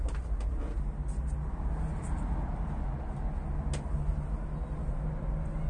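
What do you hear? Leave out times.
Steady rumble of city road traffic through an open window, with a few sharp clicks.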